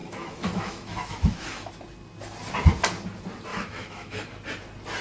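A dog panting in irregular short breaths, with a couple of dull thumps as it shifts and rolls about on the floor of its pen.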